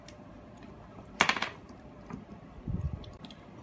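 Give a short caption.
Stainless steel watch bracelet links and a pin-pushing tool clinking and clicking as the bracelet is handled and its pins are pushed out on a plastic holder block. There are several sharp metallic clicks.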